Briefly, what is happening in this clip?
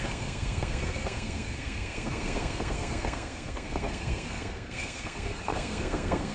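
Wind buffeting an action-camera microphone on a fast mountain-bike descent down a dirt trail, mixed with tyre noise and frequent knocks and rattles from the bike going over bumps.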